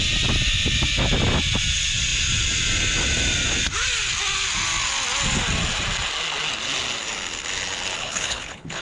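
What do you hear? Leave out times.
Zip line trolley pulleys running along the steel cable: a whine that climbs in pitch as the rider gathers speed, holds.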